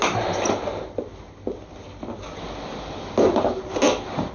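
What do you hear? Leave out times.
A bicycle tire being worked back onto its rim with tire levers: the rubber bead rubbing and scraping on the rim, with several sharp clicks of the levers.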